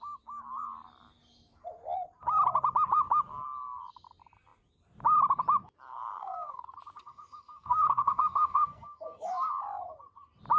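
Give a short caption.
Zebra dove (perkutut) singing: phrase after phrase of quick staccato cooing notes, each phrase opening loudly and running into a fast string of softer notes.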